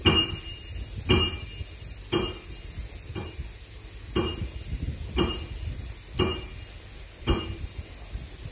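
Slow footsteps, about one a second, evenly paced as someone walks while filming.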